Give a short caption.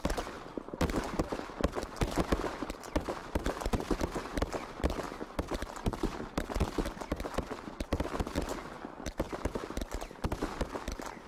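A fireworks display fired from the ground: a rapid, unbroken string of launch thumps and bursting bangs and pops, shot after shot without a pause.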